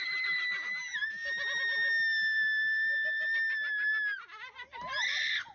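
A young woman screaming in fright: one long, high-pitched held scream lasting about four and a half seconds, then a second, shorter scream near the end.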